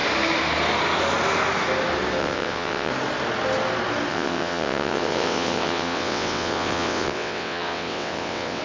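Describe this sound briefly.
Outdoor street ambience: motor traffic passing, the level swelling and easing as vehicles go by, with indistinct voices mixed in.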